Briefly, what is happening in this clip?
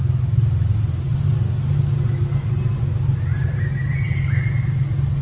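A steady low rumble.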